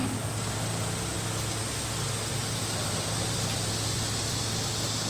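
Steady hiss of chicken skewers sizzling on the grills, with a few faint pops over a low steady hum.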